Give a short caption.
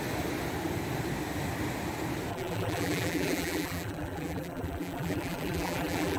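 Surf breaking on the shore.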